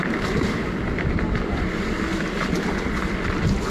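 Fat tires of an Emmo OXE e-bike rolling steadily over wet, slushy pavement, with wind rushing over the handlebar microphone and a few faint ticks scattered through.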